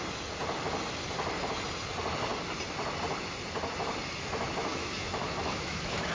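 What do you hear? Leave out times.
Container wagons of a long freight train rolling past at speed, their wheels beating out an even clickety-clack over the rail joints.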